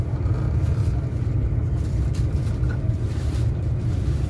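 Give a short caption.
Steady low rumble of a moving passenger train heard from inside the carriage.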